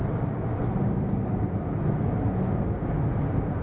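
Hino PDG-KV234N2 city bus driving along, its diesel engine running steadily, heard from inside the cabin.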